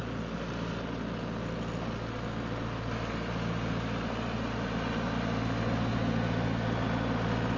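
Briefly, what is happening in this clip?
ISEKI T625H 62 hp tractor's diesel engine running steadily at low engine speed while the tractor drives slowly, with an even, unchanging note.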